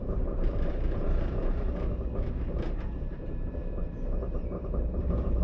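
Alstom Citadis tram running along the rails: a steady low rumble of wheels and running gear, with a few short clacks and a faint high whine in the second half.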